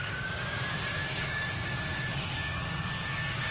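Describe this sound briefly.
Airbus A320's IAE V2500 turbofan engines spooling up to takeoff thrust on the takeoff roll. The jet noise grows steadily louder through the first two-thirds. Whines glide up in pitch and settle into a steady high whine as the engines reach full power.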